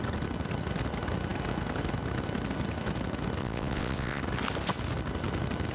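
Steady low rumble of background noise, with a brief rustle of paper about three and a half to four and a half seconds in as the pages of a large altar missal are turned.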